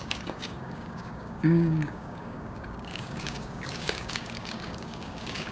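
Close-up eating sounds of a Reese's peanut butter cup: scattered small crackles and mouth clicks, with one short hummed "mm" about one and a half seconds in.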